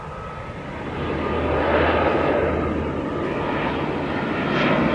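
Twin-turboprop ATR airliner climbing out overhead, its engines and propellers growing louder as it passes, with a steady low propeller drone.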